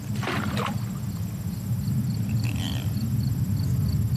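Two short splashes about half a second and half a second in, as a trout is let go back into the creek, over the creek's steady running water. Grasshoppers chirp in a fast, even rhythm throughout.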